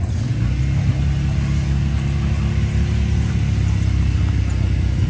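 An engine running steadily, heard as a low, even rumble.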